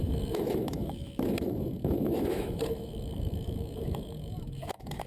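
Mountain bike rolling over concrete: tyre rumble and wind buffeting the chest-mounted microphone, with rattles and sharp knocks from the bike. There are sudden louder bumps about one and a half and two seconds in, and again near the end.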